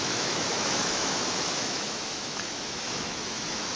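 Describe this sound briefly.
Small sea waves breaking and washing up a sandy shore in foam: a steady rushing surf that swells and eases a little.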